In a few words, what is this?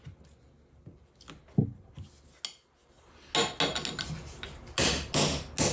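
hand tool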